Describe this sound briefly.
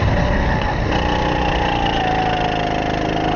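Kart engine at speed, heard from on board, its pitch climbing on the straights and dropping sharply several times as the throttle is lifted for corners.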